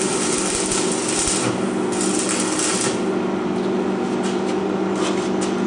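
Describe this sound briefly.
Hammer tapping on metal tubing of a paramotor frame.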